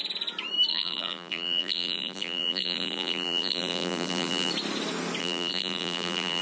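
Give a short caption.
Prinia (prenjak) calling.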